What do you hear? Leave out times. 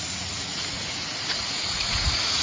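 Pop-up lawn sprinkler spray heads hissing steadily as they spray water over the grass, a zone of an automatic irrigation system running.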